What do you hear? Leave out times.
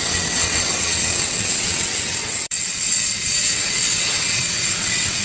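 Handheld angle grinder grinding a steel plate.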